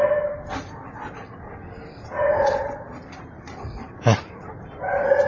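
German shepherd dogs play-fighting, one giving three short pitched vocal calls about two seconds apart. A single sharp click comes just before the last call.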